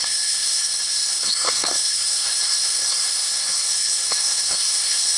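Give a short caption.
Steady background hiss.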